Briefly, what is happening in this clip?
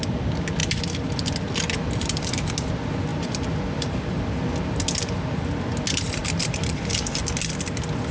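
Crackling and clicking of a plastic piece being worked off a new spin-on hydraulic filter by hand, in scattered runs of small clicks, over a steady low hum.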